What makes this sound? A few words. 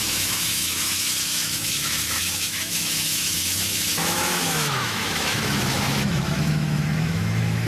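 car engine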